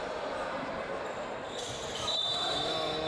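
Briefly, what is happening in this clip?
A basketball being bounced and dribbled on a gym court, with players' and spectators' voices echoing in a large hall.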